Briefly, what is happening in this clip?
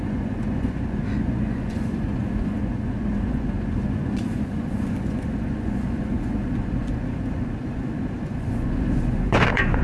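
Tiller ladder fire truck idling, a steady low engine hum.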